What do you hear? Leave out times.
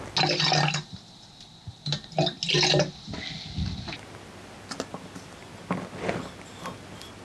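Distilled water poured from a plastic jug to top a freshly mixed developer solution up to 200 ml, in two short splashy pours.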